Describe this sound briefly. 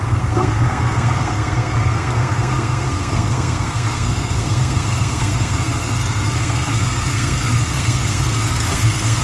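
Scallops coated in oil sizzling in a hot nonstick frying pan.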